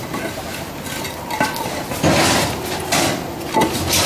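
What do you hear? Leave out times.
Hollow concrete blocks clacking and knocking against each other as they are set down and stacked by hand, in irregular knocks, a few with a short ring.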